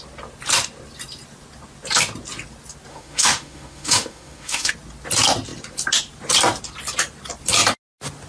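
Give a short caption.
Hands squishing slime: dense crackling as blue slime is kneaded into fake snow.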